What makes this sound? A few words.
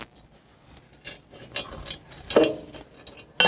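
cylinder head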